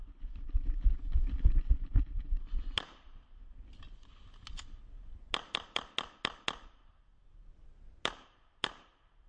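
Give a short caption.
A 9mm CZ SP-01 Tactical pistol firing, mostly in quick pairs, about twenty shots in all.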